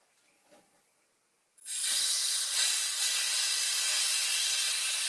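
Compressed-air blow gun hissing as air is blown through the heat riser passage of a VW air-cooled single-port intake manifold to blow out carbon. The loud steady hiss starts suddenly about two seconds in, after a few faint knocks, and the air getting through shows the heat riser is now open.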